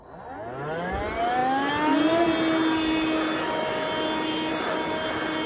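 Hihhy cordless handheld vacuum cleaner switched on with a click, its motor spinning up in a rising whine over about two seconds, then running steadily at a high whine while sucking debris off a bedsheet.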